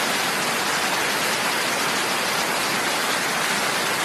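Steady, even rush of water pouring from a dam's open floodgates in spray jets.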